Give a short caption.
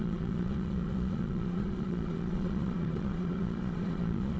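Jet ski engine running at a steady speed, a constant drone over a rushing noise.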